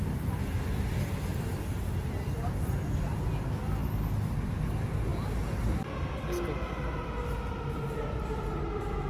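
Outdoor traffic rumble and wind on the microphone while walking. About five and a half seconds in, this gives way to the steady hum of a metro train at an underground platform, with several tones held level.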